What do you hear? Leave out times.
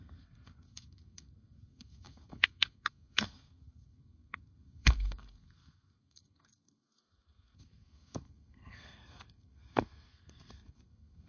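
Stone knocking on stone.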